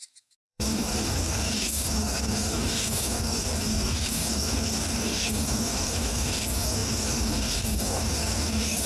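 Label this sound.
insects, rin bowl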